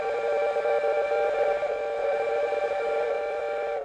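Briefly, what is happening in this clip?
Steam locomotive whistle blowing several steady tones at once.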